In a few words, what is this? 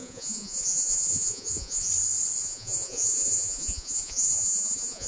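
insect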